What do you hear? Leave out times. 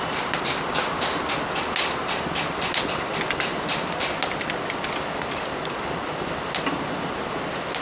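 Wood campfire crackling and popping: scattered sharp pops at irregular intervals, a few of them loud, over a faint steady hiss.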